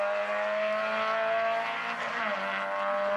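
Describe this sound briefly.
Rally car engine driven hard on a tarmac stage, its pitch climbing and dropping again and again as the car accelerates, shifts and brakes.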